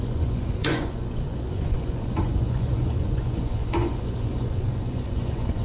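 Doughnuts bubbling and sizzling in hot oil in a Tefal home deep fryer. Two sharp clicks of tongs against the wire basket about a second and a half and three and a half seconds in, with a couple of fainter taps between, as the doughnuts are turned.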